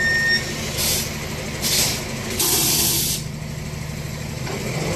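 Freightliner roll-off truck's diesel engine running steadily while it lowers a container down its tilted bed, with three sharp hisses of released air about one, two and two and a half seconds in, the last one the longest.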